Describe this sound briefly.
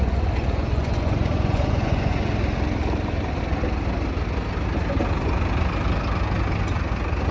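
Tractor diesel engine running steadily, with scattered knocks and rattles.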